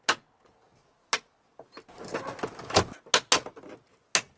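Plastic trim on a 2014 Chrysler Town & Country overhead console being pried down with a screwdriver: about half a dozen sharp clicks and snaps as its pop-tab clips let go. There is plastic scraping and rattling in the middle, where the panel comes loose.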